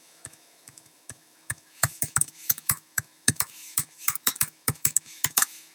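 Typing on a computer keyboard: a run of separate key clicks, a few scattered at first, then quicker from about one and a half seconds in, with a fast flurry near the end.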